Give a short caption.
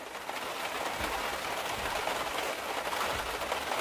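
Heavy rain beating on a car's roof and windows, heard from inside the car: a steady hiss with scattered low thuds.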